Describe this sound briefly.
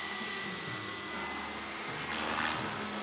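Radio-controlled model helicopter flying: a steady high-pitched whine from its motor and rotor that dips slightly in pitch a few times as it manoeuvres.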